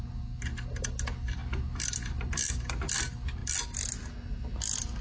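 Socket ratchet wrench clicking in short ratcheting strokes as a 13 mm socket tightens an M8 lock nut on a tractor's forward/reverse lever pin. A few light clicks come first, then louder strokes from about two seconds in.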